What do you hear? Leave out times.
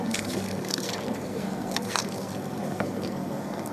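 Water splashing and trickling around a kayak in short bursts, with a few small knocks and a sharp click, over a steady low hum.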